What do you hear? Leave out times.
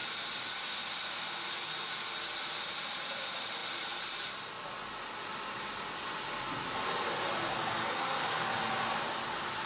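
Hwacheon D2-5AX machining centre's automatic work changer swapping a pallet onto the table, heard inside the machine enclosure: a loud, steady hiss over machine running noise.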